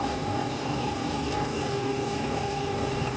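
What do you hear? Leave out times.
Old Claas Dominator combine harvester with a Mercedes engine running steadily while cutting barley, heard from inside the cab. A constant machine drone with a held whine over it.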